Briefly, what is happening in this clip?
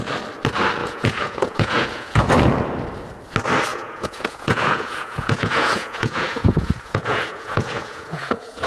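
Basketballs bouncing on a concrete floor and banging off the backboard and rim: many sharp thuds in an irregular series, each echoing around a large, empty metal-walled building.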